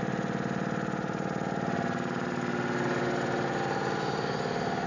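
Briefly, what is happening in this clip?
Electric piston air compressor running, its motor and pump giving a loud, steady drone with a fast pulsing beat.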